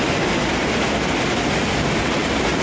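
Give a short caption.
Floodwater rushing through a street: a steady, unbroken rush of water.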